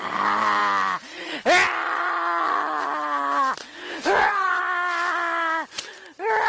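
A person screaming in fright, a run of long held screams of one to two seconds each with short breaks between them.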